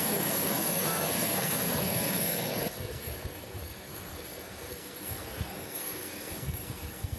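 Parked jet aircraft's turbine running: a steady high whine over a rushing noise, loud for about three seconds, then dropping suddenly to a quieter level with the whine still faintly there.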